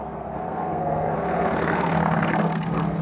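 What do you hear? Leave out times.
A thin, filtered-sounding stretch with a faint steady hum.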